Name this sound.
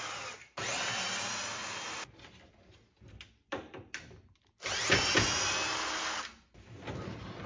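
drill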